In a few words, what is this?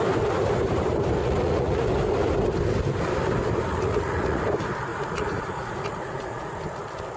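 wind noise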